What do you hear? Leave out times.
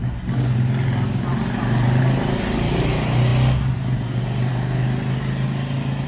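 Steady low engine hum, like a motor vehicle running.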